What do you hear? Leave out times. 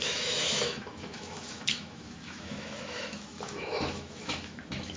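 Close-up hand squishing and mixing cooked rice on a steel plate: soft wet squelches and light scrapes of fingers on the metal.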